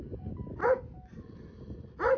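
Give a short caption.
Mother dog barking at an approaching person.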